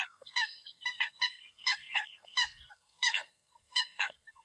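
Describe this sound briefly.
Eurasian coots calling with many short, sharp, honking calls.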